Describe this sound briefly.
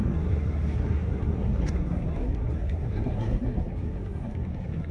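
Motorcycle engine running at a steady cruising speed, with wind and road noise.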